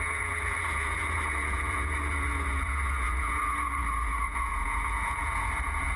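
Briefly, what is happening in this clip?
Puch Maxi moped's single-cylinder two-stroke engine running at cruising speed.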